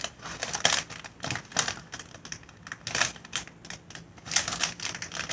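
A thin clear plastic packet of diamond-painting drills crinkling and rustling as it is turned in the hands, in faint, irregular short bursts.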